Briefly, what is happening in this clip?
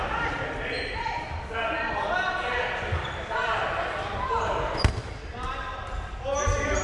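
Rubber dodgeballs being thrown and bouncing on the wooden gym floor, with several sharp smacks, over the continuous shouting and chatter of players. Everything echoes in a large gymnasium.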